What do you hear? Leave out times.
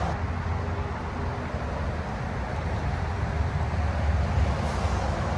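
Steady rush of traffic on a major highway close by, cars and trucks flying by under a constant low rumble, swelling as vehicles pass.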